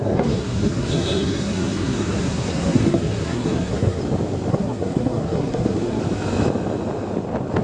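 Motor scooter riding through traffic: steady engine and road rumble with wind buffeting the microphone, cutting off abruptly to silence near the end.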